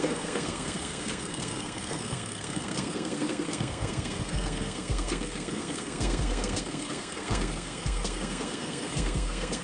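Small electric motor driving the screw press of a cardboard model mustard oil mill, running steadily while it crushes mustard seeds, with scattered light clicks. From about halfway on there are repeated low rumbles, roughly one a second.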